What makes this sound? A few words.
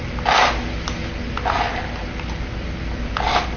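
toy car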